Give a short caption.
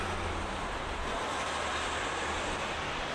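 Steady outdoor background noise with a low rumble, carried on the camera's microphone.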